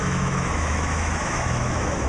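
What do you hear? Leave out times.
Cummins 6CTA8.3 turbo diesel of an M931A2 5-ton 6x6 military tractor truck running as the truck drives.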